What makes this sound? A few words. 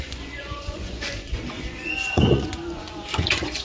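water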